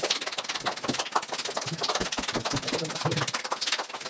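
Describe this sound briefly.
Children's hand-clapping game: many quick, irregular claps, with children's voices mixed in.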